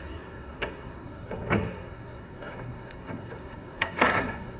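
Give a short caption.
Dana 70 differential carrier being worked into its axle housing with a pry bar.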